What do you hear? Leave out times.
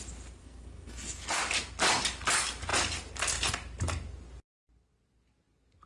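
Slime handled by hand.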